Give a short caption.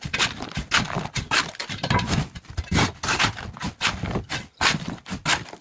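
Hand chisel chipping and raking old mortar out of the joints of a rubble-stone wall.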